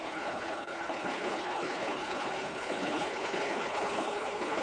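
Kintetsu limited express electric train running past through the station: steady running noise of wheels on rails, with an even electric whine over it.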